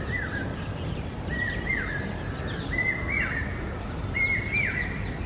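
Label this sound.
hawk-cuckoo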